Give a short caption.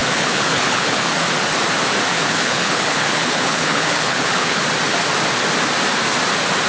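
Heavy rain falling steadily, an even hiss that does not change, with faint scattered ticks of drops landing close by.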